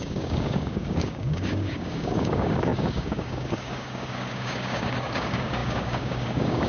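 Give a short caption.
Wind buffeting the microphone over choppy water splashing around a small inflatable boat.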